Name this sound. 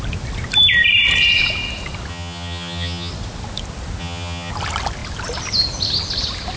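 songbird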